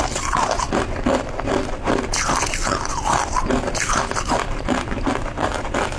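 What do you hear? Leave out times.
Ice being bitten and chewed: a dense, continuous run of sharp crunches and crackles as hard ice cubes and crushed ice are broken up between the teeth.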